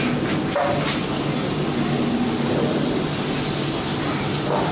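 Whiteboard eraser wiping across a whiteboard: a steady soft rubbing, with a light knock a little under a second in and another near the end.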